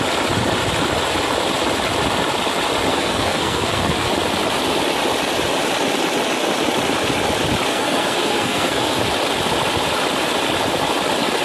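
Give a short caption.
Water gushing steadily out of a large irrigation hose and splashing onto the soil.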